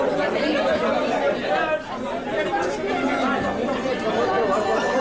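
Many voices talking at once without a break: an audience chattering.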